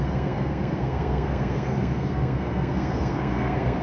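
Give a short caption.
Cabin of an Alstom Metropolis C830C metro train running between stations: a steady rumble of wheels on rail with motor hum.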